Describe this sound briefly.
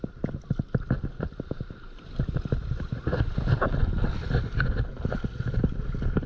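Seawater splashing and rushing against a stand-up paddleboard under paddle strokes, with wind on the microphone.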